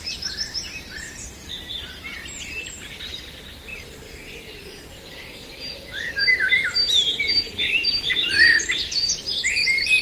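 Several songbirds chirping and singing together in a busy chorus of short rising and falling notes, thinning out in the middle and growing busier and louder from about five and a half seconds in.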